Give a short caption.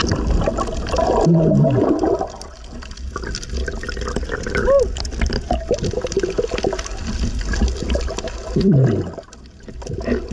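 Muffled underwater gurgling and bubbling, heard with the microphone submerged. It comes in uneven surges.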